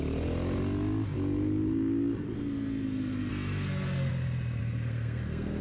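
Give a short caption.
Supermoto motorcycle engine heard from on board, running hard around a track: its pitch climbs and drops again and again as the rider accelerates through the gears and slows for corners, over a steady rush of noise.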